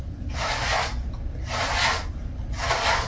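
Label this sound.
dog brush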